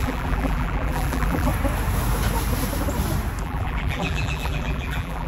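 Chickens clucking, with a short run of quick, higher-pitched repeated calls about four seconds in, over a low steady rumble.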